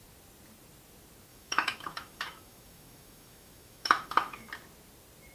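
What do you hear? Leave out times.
A spoon clinking and tapping against a bowl as herb marinade is spooned out.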